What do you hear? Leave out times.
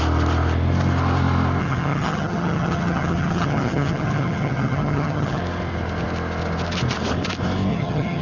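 Motorcycle engine running at a steady, low engine speed while riding a rough gravel track, with wind buffeting the microphone and stones crackling under the tyres.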